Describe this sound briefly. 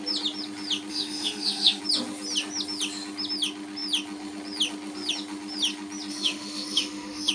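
Baby chicks peeping continuously.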